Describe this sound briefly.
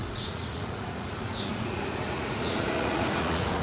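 Honey bee swarm buzzing as a steady low hum.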